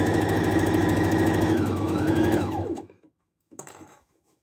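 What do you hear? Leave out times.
Electric sewing machine stitching a straight seam in starts and stops.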